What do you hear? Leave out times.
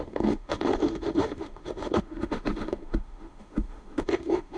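A pointed metal pick scraping and picking around the metal eyelets of a leather Red Wing boot.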